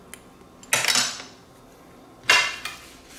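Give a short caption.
Metal fork clattering against a plate.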